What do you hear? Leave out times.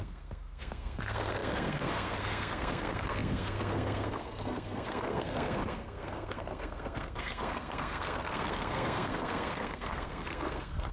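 Snow-laden tent fabric being dragged and bunched up through deep snow.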